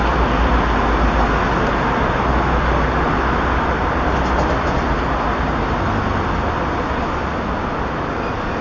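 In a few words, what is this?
ambient noise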